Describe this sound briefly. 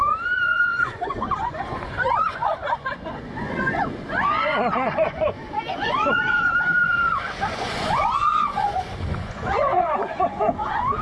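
Several people screaming and shrieking in long, high cries as they ride down a water slide together, over water rushing and sloshing in the chute.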